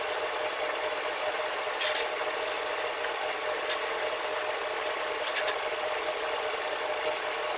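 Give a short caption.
Steady mechanical hum of kitchen equipment with a constant tone. It is broken by a few sharp clinks of stainless-steel bowls and utensils being handled.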